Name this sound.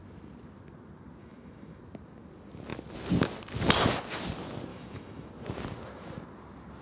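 golf driver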